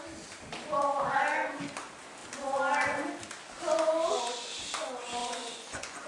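Speech only: several long, drawn-out called words from a woman and children, pitch sliding up and down.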